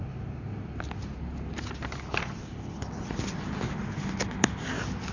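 Steady low background rumble with scattered light clicks and knocks, the sharpest about four and a half seconds in.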